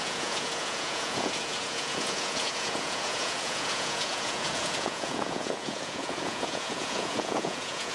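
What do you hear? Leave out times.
Asphalt mixing plant running: a steady, hiss-like roar.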